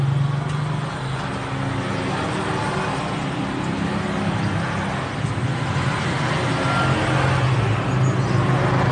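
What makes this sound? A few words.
road traffic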